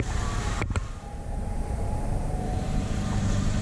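Low steady rumble of a motor vehicle engine running, with two sharp clicks just under a second in.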